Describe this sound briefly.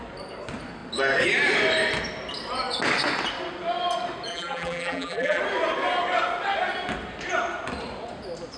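Indoor basketball game: a ball bouncing on the gym floor.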